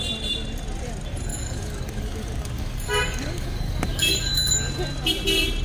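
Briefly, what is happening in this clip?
Busy street traffic.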